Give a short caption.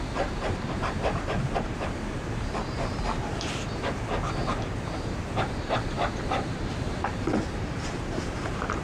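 Steel fountain pen nib scratching across notebook paper in short, quick strokes: a Montegrappa Fortuna Mosaico Marrakech being test-written.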